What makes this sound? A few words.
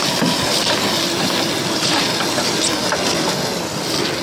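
footsteps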